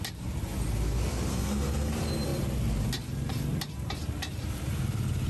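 Steady low rumble of the gas burner under a wok, with the metal ladle clanking against the wok about six times, twice near the start and in a quick cluster between about two and a half and four and a half seconds in.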